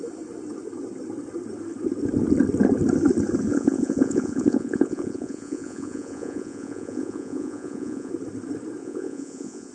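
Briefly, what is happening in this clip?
Underwater sound of scuba breathing.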